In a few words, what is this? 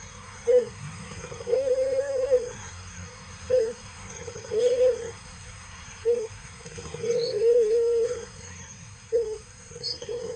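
dove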